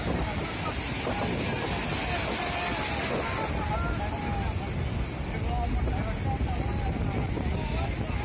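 Wind buffeting the microphone over breaking surf, with several people talking in the background.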